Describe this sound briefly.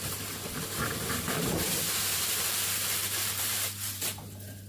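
Packaging rustling and scraping as an air fryer is pulled out of its box.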